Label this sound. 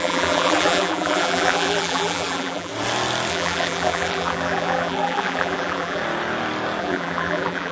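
race car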